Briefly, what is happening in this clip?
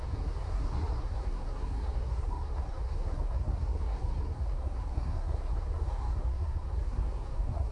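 Car engine and tyre noise heard from inside the cabin while driving on a wet road: a steady low rumble with tyre hiss.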